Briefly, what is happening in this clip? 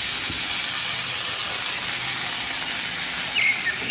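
Chopped yardlong beans and potato pieces sizzling in hot oil in a kadhai, a steady frying hiss that begins as they go into the pan.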